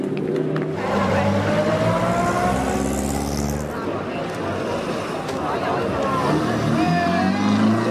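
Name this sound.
car engine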